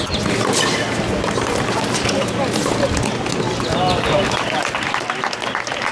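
Tennis balls struck by racket strings in a rally on an outdoor hard court: a string of sharp pops, coming more often in the last couple of seconds, with people's voices talking in the background.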